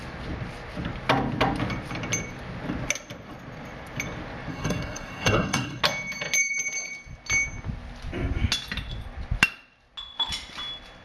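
Steel tools and a C-frame ball joint press working on a front Dana 30 steering knuckle: irregular metal knocks and clinks, several leaving a short metallic ring, while ball joints are pressed.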